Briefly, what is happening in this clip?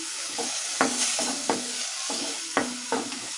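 Onion paste sizzling loudly in hot oil in a kadai.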